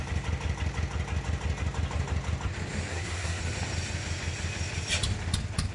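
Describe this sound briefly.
Single-cylinder diesel engine of a công nông dump truck running with a steady, even chug.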